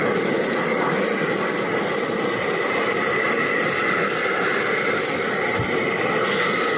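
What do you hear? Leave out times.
Steaks, mushrooms and onion slices sizzling steadily on a hot cast-iron pan.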